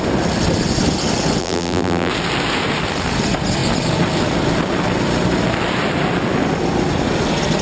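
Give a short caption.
Go-kart's small engine running hard, its pitch repeatedly climbing as it accelerates, heard from the kart itself with wind rushing over the microphone.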